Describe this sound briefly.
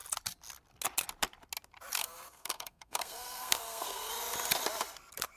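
Vintage camera mechanisms being worked: a series of sharp shutter and lever clicks.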